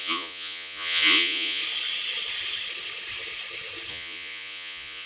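Chopped tomatoes sizzling as they hit hot mustard oil with onions in a steel pot, a steady hiss that slowly dies down. A spoon clanks against the pot about a second in as they are stirred, with a lighter tap just before.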